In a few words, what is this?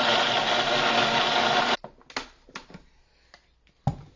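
mixer grinder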